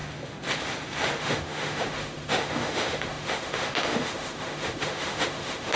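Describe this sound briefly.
Bubble wrap crinkling and crackling as it is trampled under Birkenstock sandals, with a few sharp pops of bursting bubbles.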